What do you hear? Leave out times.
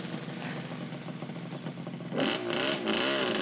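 Yamaha Banshee two-stroke sport ATV engines revving up and down as the quads race past on a dirt road.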